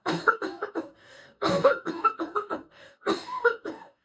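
A woman acting out a character's coughing fit, a series of voiced coughs in three bouts, the middle one the longest.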